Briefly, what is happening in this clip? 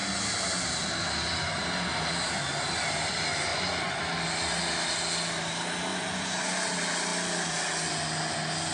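Modified diesel pulling tractor's engine running flat out under load as it drags a weight-transfer sled, loud and steady.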